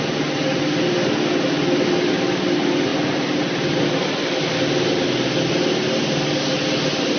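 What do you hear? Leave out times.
BRS 320 automatic carpet washing machine running, its four gear-driven horizontal brushes scrubbing a wet, foamy carpet: a steady mechanical hum with a few held tones under an even hiss.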